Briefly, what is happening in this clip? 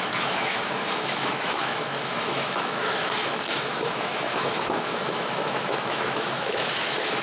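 Scattered light clicks, taps and rustles of things being handled at close range.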